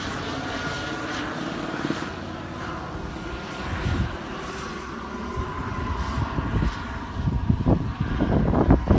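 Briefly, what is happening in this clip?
Helicopter circling overhead.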